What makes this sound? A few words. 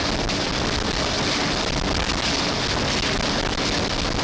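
train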